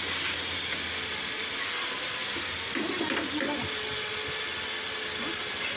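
Steady hiss throughout. A little past halfway comes a quick cluster of four or five sharp wooden knocks as the teak shutter is swung shut against its window frame to check its fit.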